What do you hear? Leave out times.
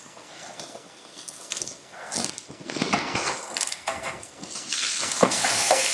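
Sausages and burgers sizzling on a gas barbecue grill.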